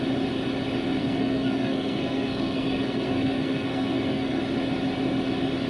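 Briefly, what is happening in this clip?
Diesel passenger train running past close by, its wheels and engine loud with a low drone.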